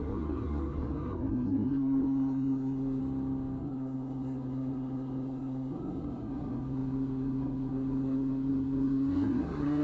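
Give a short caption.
Ferrari SF90's twin-turbo V8 with a Novitec sport exhaust, heard from inside the cabin while cruising at speed. The engine note holds steady and steps to a new pitch several times as the gearbox shifts.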